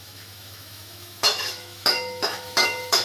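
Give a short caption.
A metal spatula scrapes and knocks against a metal kadhai while stirring chickpeas and fried onions, and each stroke leaves the pan ringing briefly.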